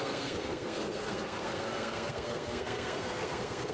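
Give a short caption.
Honda Gold Wing motorcycle heard from the seat, pulling away and accelerating through the gears.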